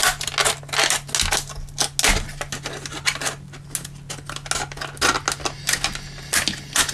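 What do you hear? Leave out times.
Scissors cutting through a stiff clear plastic blister pack: a string of irregular sharp snips, with the plastic crackling in between.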